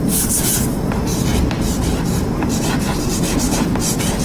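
Chalk writing on a chalkboard: faint scratching and tapping of the chalk strokes as a word is written, with a brighter, higher scratch within the first second.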